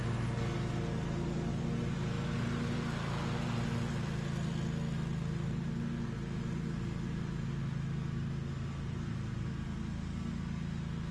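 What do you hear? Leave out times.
Scag 36-inch stand-on mower with a mulching kit, its engine running steadily at mowing speed as the blades cut grass.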